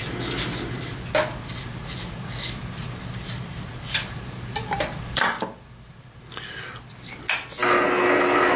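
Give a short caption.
Shellac being brushed onto a slowly turning, thread-wrapped handle on a small lathe, with light scattered clicks.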